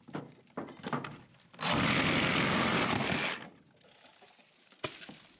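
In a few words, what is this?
reciprocating saw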